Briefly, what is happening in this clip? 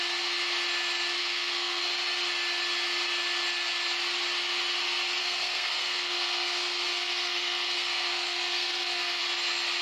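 Corded rotary hammer drill running steadily as it bores into ceramic wall tile, an even motor whine with a grinding hiss.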